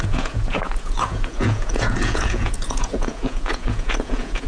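A person chewing crunchy food with a full mouth, an irregular run of crisp crunches and mouth clicks.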